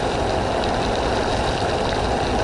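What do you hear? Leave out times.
A steady, low background noise with no distinct events, like room tone or an ambient drone.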